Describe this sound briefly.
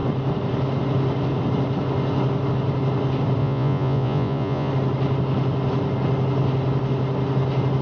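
A lake passenger boat's diesel engine running steadily while under way. It is a constant low hum with a few steady tones above it, over the rush of water along the hull and wake.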